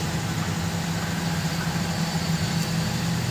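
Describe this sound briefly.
A steady low mechanical hum over a constant noise bed.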